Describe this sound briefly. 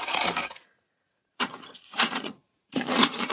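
Small tools and objects clattering and rattling as they are handled and packed into a toolbox, in four bursts of dense clicking with short silent gaps between them.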